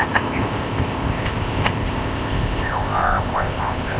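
Ford Police Interceptor Utility SUVs driving past one after another: a steady low rumble of engines, tyres and wind. Voices of bystanders come through briefly about three seconds in.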